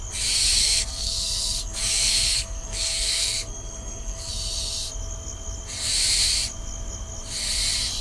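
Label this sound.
barn owl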